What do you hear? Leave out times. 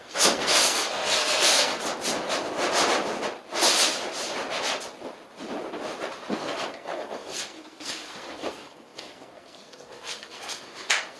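Sheet vinyl flooring rustling and scraping as it is handled on the floor, with scattered clicks and scuffs.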